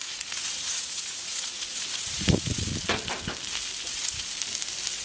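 Sliced red onions sizzling steadily on a steel gas plancha heated to about 200 °C. A few dull knocks come about two and a half seconds in.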